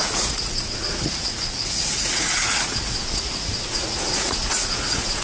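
A steady high-pitched chorus of insects droning without a break, with a few faint rustles and clicks.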